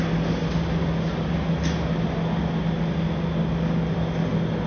Hauptbahnhof Braunschweig, Deutschland - waiting for departure
all trains are late because of heavy thunderstorms, departure is uncertain, ideling in waiting room, listening to the station
(Sony PCM D50, Primo EM172)
Braunschweig, Germany